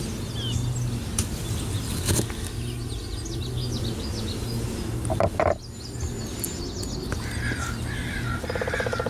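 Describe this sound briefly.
Food prep on a wooden cutting board: a folding knife slicing tomato and knocking on the board, with three sharp knocks. Birds chirp and crows caw repeatedly in the background.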